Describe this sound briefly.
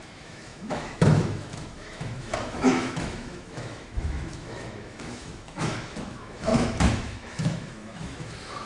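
Bodies thrown onto padded training mats, each landing with a heavy thud and slap.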